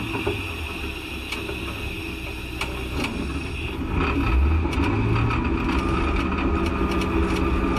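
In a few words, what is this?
vehicle engine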